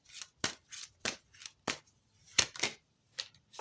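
A tarot card deck being shuffled by hand: about ten short, irregular snaps and clicks of the cards.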